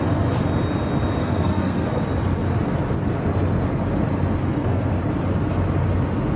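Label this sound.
construction machinery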